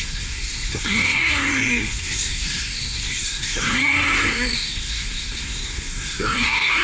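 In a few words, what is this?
cat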